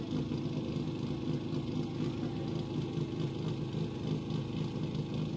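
Portable fire pump's engine idling steadily, holding an even pitch.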